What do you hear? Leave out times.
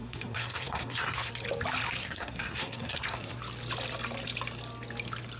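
Wet kitchen sponges soaked in soapy water being squeezed and pressed by hand.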